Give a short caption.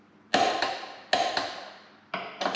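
Wrench and socket clicking and clanking on the 14mm control-arm bolts while they are torqued to 37 ft lb.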